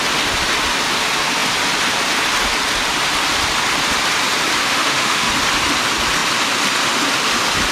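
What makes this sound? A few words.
waterfall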